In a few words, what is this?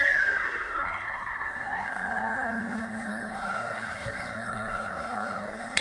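model airplane motor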